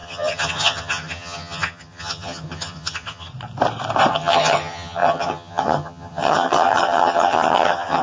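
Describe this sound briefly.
A paper dollar bill crinkling as it is folded and pushed into a small cardboard money box, with scattered clicks and knocks as the box is handled.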